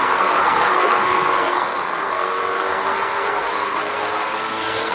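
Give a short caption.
Model Virgin train running around its track: its small electric motor whirring steadily along with the wheels on the rails, swelling louder several times as it passes close.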